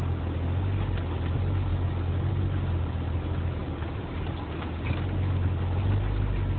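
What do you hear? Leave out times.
Jeep Wrangler JK's V6 engine running at low speed while it crawls along a rough dirt trail: a steady low rumble with a few faint knocks.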